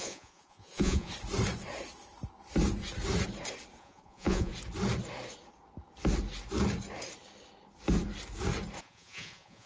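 Large kitchen knife cutting through folded sheets of hand-rolled noodle dough onto a wooden cutting board: about ten strokes, coming in pairs roughly every two seconds.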